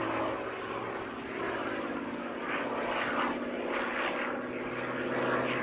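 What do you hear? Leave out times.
Hawker Fury ISS's Bristol Centaurus 18-cylinder sleeve-valve radial engine and propeller during a display flypast.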